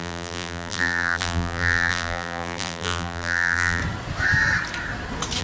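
Crows cawing in doubles, two calls at a time, twice over. Several sharp knocks of a cleaver on a wooden chopping block are heard with them.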